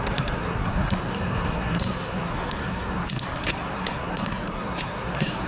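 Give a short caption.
Irregular light metallic clicks and ticks from a Cat D6B diesel injection pump's control rack and linkage being worked by hand, just freed after being stuck from gummed-up fuel.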